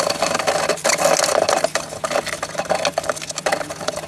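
A cloth rubbing over the plastic cover of an old overhead projector, with light clicks and knocks from hands handling the housing.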